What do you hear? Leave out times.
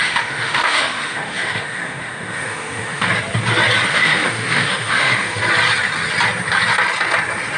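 Large aluminium pot of spiced water boiling hard.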